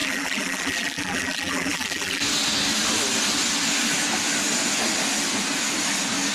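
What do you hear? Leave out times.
BR Standard Class 9F 2-10-0 steam locomotive 92212 moving slowly and hissing steam.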